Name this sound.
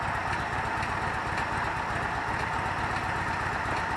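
motorcycle engine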